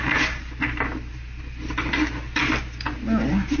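Tarot cards being handled and drawn from the deck: a handful of sharp card snaps and clicks. A woman murmurs softly near the end.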